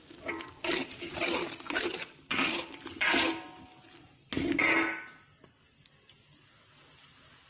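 Metal spatula scraping and clanking against a frying pan, stirring meatballs into the sauce: about half a dozen short strokes, stopping about five and a half seconds in, with a faint sizzle underneath.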